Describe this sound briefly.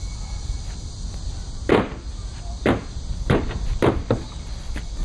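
Hand strikes on a half watermelon on a plastic folding table: a series of about nine sharp thuds.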